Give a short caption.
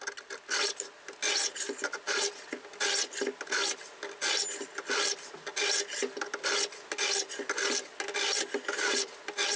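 Diamond sharpening stones of a KMFS Rival two-sided sharpener stroking along both sides of a knife blade at once.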